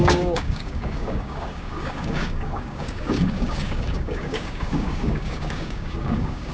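Wind buffeting the microphone over the sound of the sea and the small boat: a steady rushing noise with a low rumble.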